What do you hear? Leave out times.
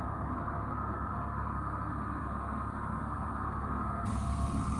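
Fire truck's 8.3-litre Cummins diesel running steadily at idle, driving the 8-kilowatt hydraulic generator, which is powering the scene lights. A deep, even hum with a thin constant tone above it.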